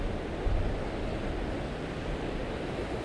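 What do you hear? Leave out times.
Steady wash of ocean surf against the rocks.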